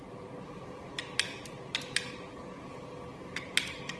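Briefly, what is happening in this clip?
Wireless wall light switches in a demo kit being pressed.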